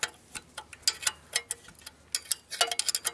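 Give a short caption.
Steel ring spanner working bolts on a tractor's steel cover plate.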